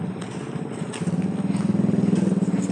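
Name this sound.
motor vehicle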